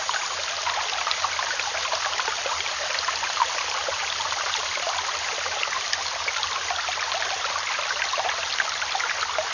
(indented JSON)
{
  "title": "種瓜坑溪, 埔里鎮成功里, Taiwan - Small streams",
  "date": "2016-07-14 10:01:00",
  "description": "Small streams\nZoom H2n Saprial audio",
  "latitude": "23.96",
  "longitude": "120.89",
  "altitude": "454",
  "timezone": "Asia/Taipei"
}